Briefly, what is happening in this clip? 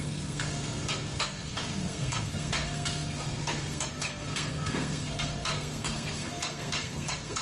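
Metal spatulas clacking and scraping on a flat-top griddle as yakisoba noodles are tossed and stir-fried, with the food sizzling.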